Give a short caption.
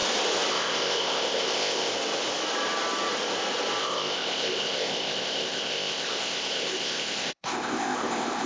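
Lionel O-gauge model train rolling along three-rail track, a steady rushing rumble of metal wheels on metal rail.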